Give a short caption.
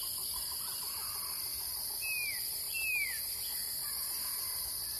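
A steady high-pitched insect drone.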